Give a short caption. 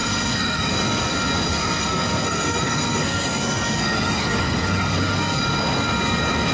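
Autorack freight cars rolling past with steel wheels squealing against the rails in steady high-pitched tones over the low rumble of the cars.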